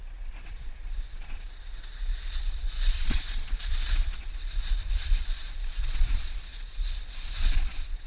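Footsteps crunching and rustling through deep dry fallen leaves, a burst with each step, over a steady low rumble of wind or handling on the body-worn microphone.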